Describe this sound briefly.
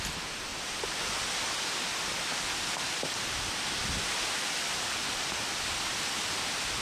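Steady rushing hiss of waterfalls spilling into a river.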